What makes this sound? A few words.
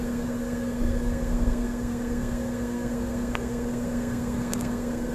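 electrical hum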